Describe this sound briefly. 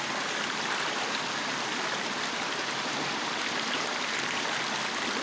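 Shallow rocky stream rushing and splashing over boulders, a steady even rush of water.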